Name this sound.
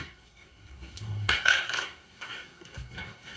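tabletop handling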